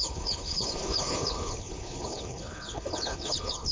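Kampung chickens clucking, with short high chirps repeating two or three times a second, and a woven plastic feed sack rustling as it is handled.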